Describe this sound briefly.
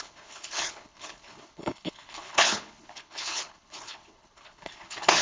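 Book pages being ripped out and torn in half, one after another.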